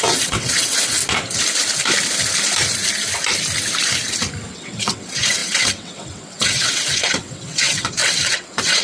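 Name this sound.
hand tool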